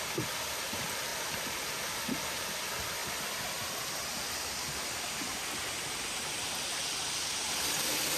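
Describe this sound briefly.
Water rushing over rocks in a creek and a small waterfall cascading down a rock ledge.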